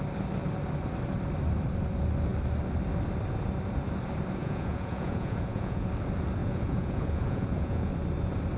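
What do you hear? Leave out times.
DJI Phantom 1 quadcopter's four motors and propellers buzzing steadily in flight, heard close up through the camera mounted on the drone.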